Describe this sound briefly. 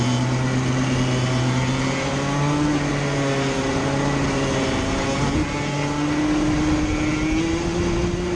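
Onboard sound of a Sirio TT85 100cc two-stroke kart engine racing, its revs rising and falling over and over as the kart slows for corners and accelerates out of them.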